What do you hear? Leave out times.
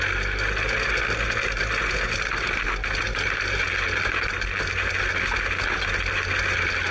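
Manco Helix 150 go-kart's engine running steadily as the kart is driven along.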